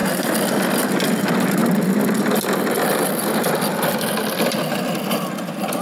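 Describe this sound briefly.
Hard wagon wheels rolling on a concrete sidewalk.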